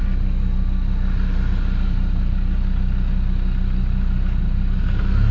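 Off-road 4x4's engine idling, a steady low drone.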